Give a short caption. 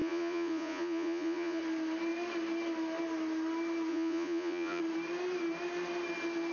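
Blendtec high-speed blender running hard, puréeing canned black beans and water into a creamy bean spread.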